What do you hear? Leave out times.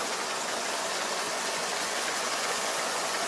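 Rice combine harvester running under load as it cuts and threshes flattened, lodged rice: a loud, steady mechanical noise of engine and clattering cutting and threshing works, unbroken throughout.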